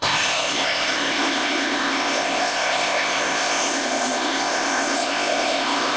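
Electrolux Twin Turbo upright vacuum cleaner switched on a moment in, its motor spinning up and then running steadily with a whine of several tones, run for a suction test. Right at the end the pitch begins to fall as it is switched off and winds down.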